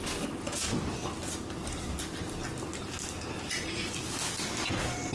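Crab legs being cracked and picked apart by hand, with chewing and mouth smacking: scattered small clicks and cracks of shell. Two louder knocks come about four and a half seconds in, the second followed by a quick rattle of clicks.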